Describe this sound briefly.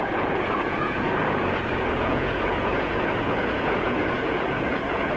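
RC car running hard while drifting, its motor and drivetrain whining steadily as the wheels spin and slide through loose sand.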